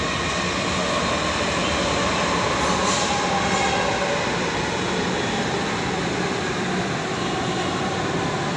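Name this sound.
light rail train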